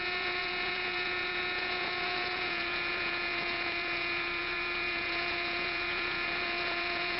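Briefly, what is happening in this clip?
The motor and propeller of a radio-controlled flying wing, heard through its onboard camera: a steady droning whine in flight. The pitch settles lower in a few small steps.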